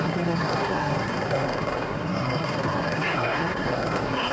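Slow, congested street traffic with motorcycle and car engines running at low speed; a vehicle horn honks briefly about three seconds in, and a shorter, higher beep follows near the end.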